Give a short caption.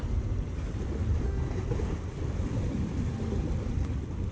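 Wind buffeting the microphone over choppy sea waves washing against the concrete tetrapods of a breakwater.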